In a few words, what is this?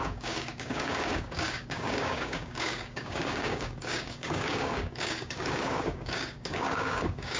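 food chopper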